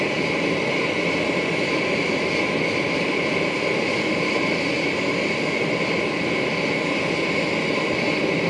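Gas forge burner running with a steady, unbroken rushing hiss.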